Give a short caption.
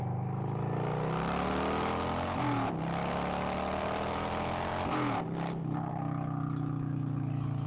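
2017 Harley-Davidson Road Glide Special's Milwaukee-Eight V-twin pulling through the gears on the road.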